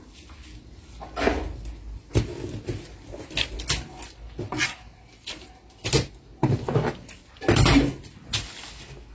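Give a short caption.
A large sheet of kraft pattern paper being handled on a table: scattered rustles and light knocks as a wooden ruler and scissors are laid on it.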